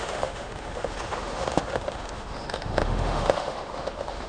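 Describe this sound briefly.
Tyres crunching and popping over loose gravel and rock as the Subaru Forester rolls slowly forward.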